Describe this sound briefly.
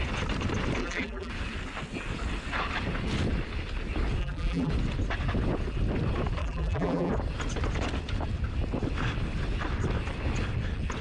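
Wind rushing over a helmet-mounted action-camera microphone during a fast mountain-bike descent, with the tyres rolling over loose dirt and the bike clattering and rattling irregularly over bumps.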